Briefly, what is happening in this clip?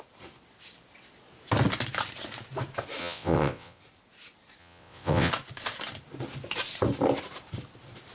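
A deck of oracle cards being shuffled and handled by hand: several short bursts of cards rustling against each other.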